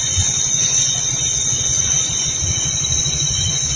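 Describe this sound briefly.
Night-time tropical forest insects: a steady high-pitched drone with a higher chorus that swells and fades in long pulses.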